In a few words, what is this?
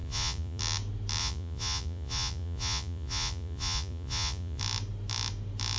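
speaker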